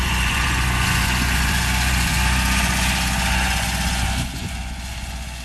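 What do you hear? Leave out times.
John Deere 2850 tractor's diesel engine running steadily under load while it pulls a disc harrow through worked soil.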